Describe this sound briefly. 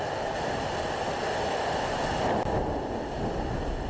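Heavy rain and strong microburst winds making a loud, steady rush.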